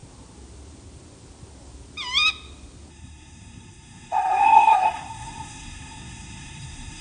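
Tawny owl calls: the end of a short, sharp call at the very start and another short call about two seconds in, then a longer call about four seconds in that rises and falls in pitch.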